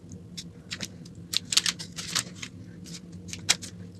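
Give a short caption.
Baking paper crackling and rustling in many short crackles as hands lay a sheet of hand-stretched dough over the filling in a baking tray and press it flat.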